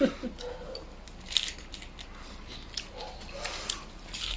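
A few light clicks and soft handling noises as a cabbage-leaf rice wrap is held and folded, then a bite into the leaf wrap and chewing near the end.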